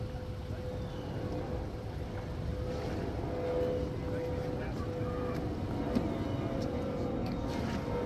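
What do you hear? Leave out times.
An engine drone that grows steadily louder as it approaches.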